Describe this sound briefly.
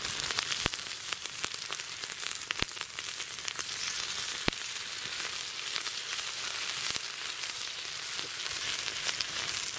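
Chunks of fatty meat sizzling and frying in rendered fat on a hot steel harrow disc used as a pan, a steady high hiss with a few sharp pops and clicks.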